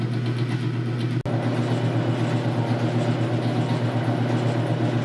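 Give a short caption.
Delta 14-inch bandsaw, converted for metal cutting, running on its jackshaft-and-pulley speed reduction: a steady motor hum with a fast, even pulsing from the belts and pulleys.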